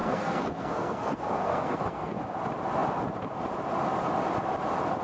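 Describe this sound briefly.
Wind rushing through the open cabin of a Ford Mustang convertible with the top down, with tyre and road noise, driving at speed.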